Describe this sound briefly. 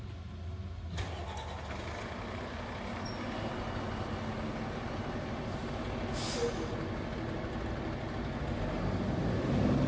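Fire engine's diesel engine running as the truck pulls out, rising and falling with the throttle and growing louder.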